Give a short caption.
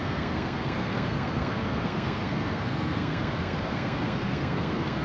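Steady rush of water from a nearby waterfall, an even hiss with no breaks.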